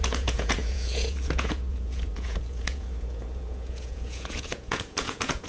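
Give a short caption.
A deck of tarot cards being shuffled and handled.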